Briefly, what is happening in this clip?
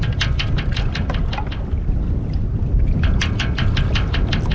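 Steady low rumble of wind and water on a boat at sea, with repeated bursts of rapid clicking and rattling.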